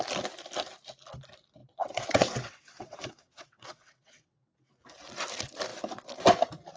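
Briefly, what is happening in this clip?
Cellophane shrink wrap crinkling and tearing as it is pulled off a cardboard trading-card box, in three spells.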